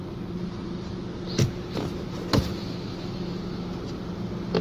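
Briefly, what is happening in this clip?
Scattered plastic clicks and knocks from a car's heater blower motor and its housing being worked loose and handled.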